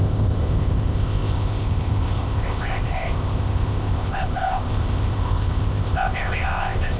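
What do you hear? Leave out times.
Skydiving jump plane's engines droning steadily, heard inside the cabin during the climb, with people's voices faint under the noise.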